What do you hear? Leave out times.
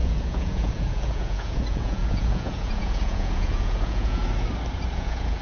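Heavy earthmoving machine's diesel engine running steadily.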